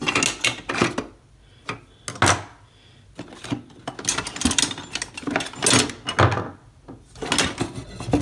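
Screwdrivers clattering and knocking as they are taken from a toolbox and set down on a wooden tabletop, in several irregular runs of clinks and knocks.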